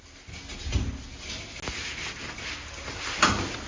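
Handling noise from a black Coosa composite panel being set upright against a wall: a soft thump about a second in, a sharp click, and a brief scraping rush near the end, over a low steady rumble.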